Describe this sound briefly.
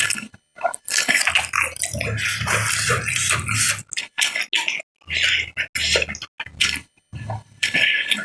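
A man's mouth reacting to chilli heat after eating very spicy instant noodles: repeated breathy hisses of air drawn in and blown out through the lips, with wet lip smacks and clicks.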